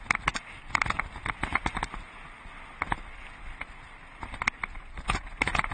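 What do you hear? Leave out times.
Mountain bike rattling and clattering over a rocky dirt trail, with irregular knocks and jolts from the bumps and tyres crunching on gravel.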